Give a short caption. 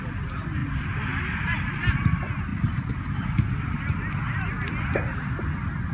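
Distant high calls, overlapping and coming and going, over a steady low rumble of wind on the microphone.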